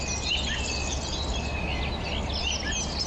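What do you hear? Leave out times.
Outdoor ambience of many small birds chirping and singing throughout, with a few brief knocks from handling.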